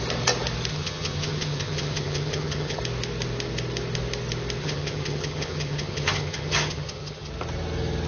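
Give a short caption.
A steady mechanical hum.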